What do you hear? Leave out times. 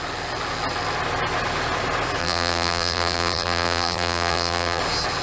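Insects chirping in quick, high-pitched pulses over steady background noise.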